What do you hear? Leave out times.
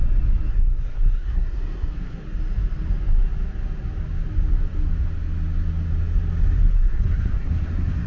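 Steady low rumble of a car's engine and tyres heard from inside the cabin as it drives slowly onto a roll-on/roll-off ferry's vehicle deck.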